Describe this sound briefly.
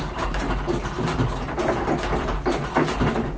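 Washing machine running, its drum turning with a steady low hum under a dense patter of small clicks and knocks.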